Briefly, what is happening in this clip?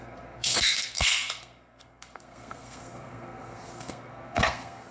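A soda can handled on a wooden table.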